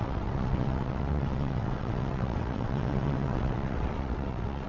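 Steady low rumble of a car driving along a road, with wind buffeting the microphone.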